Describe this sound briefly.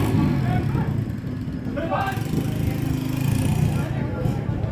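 Shouts of players and spectators on an outdoor football pitch during open play, over a steady low drone.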